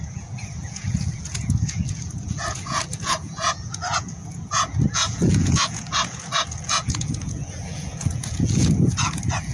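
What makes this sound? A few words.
goose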